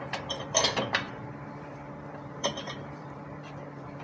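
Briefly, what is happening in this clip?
Irregular light metallic clinks and taps of radiator hardware being handled, over a steady low hum.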